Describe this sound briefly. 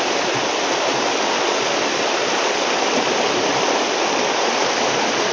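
Water of a small river running steadily, an even, unbroken rush with no breaks.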